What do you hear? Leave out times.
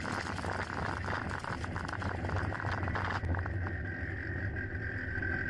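Drag-racing car's engine heard from on board: revved in repeated rising-and-falling swells.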